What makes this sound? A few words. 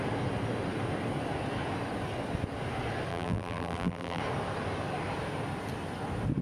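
jet airliner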